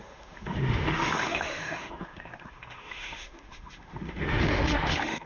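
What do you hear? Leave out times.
Scuba diver breathing through a regulator underwater.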